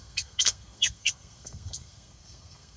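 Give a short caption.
Baby monkey squeaking in short, high-pitched chirps.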